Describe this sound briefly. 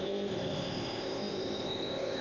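Prolux X8 Elite backpack vacuum running with its EBK360 power nozzle on carpet: a steady motor hum with a high whine.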